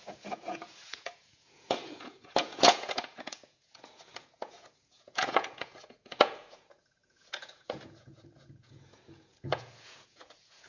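Irregular clicks, knocks and scraping of hard plastic as the Husqvarna 445 II chainsaw's top cover is fitted back over the cylinder and pressed into place.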